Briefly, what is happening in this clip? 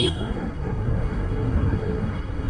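TVS Apache RTR 160 single-cylinder motorcycle engine running steadily at low road speed, with wind rumble on the helmet-mounted microphone.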